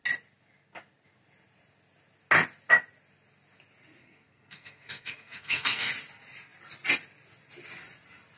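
A metal spoon clinking sharply against a bowl and a kadhai as ghee is spooned in, with two loud clinks about two and a half seconds in. After that comes a spell of crackling and hissing from the ghee heating in the hot kadhai.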